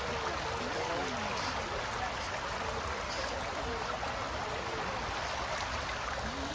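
Outdoor park ambience: a steady rushing noise with faint, distant voices of people on the lawn.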